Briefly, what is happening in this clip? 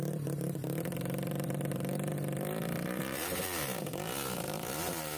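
Bored-up Suzuki Smash four-stroke motorcycle engine, about 130 cc, idling and revved up and down several times.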